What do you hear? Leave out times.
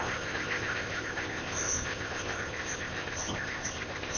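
Engine-driven band sawmill running steadily while a large log slab is fed through the blade.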